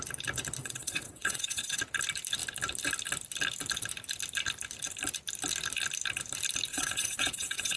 Sound effects > Natural elements and explosions
Sodacan fizz (EDITED)
Subject : A tall 33cl soda can, recorded pointing slightly down to the opening. An edited version with a fair bit of limiters and a denoise to make it more poppy. (Too much) Date YMD : 2025 July 23 In the Early morning. Location : France indoors. Sennheiser MKE600 P48, no filter. Weather : Processing : Trimmed and normalised in Audacity, limiters and a denoise to make it more poppy.